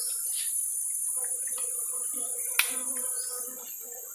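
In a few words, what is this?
insects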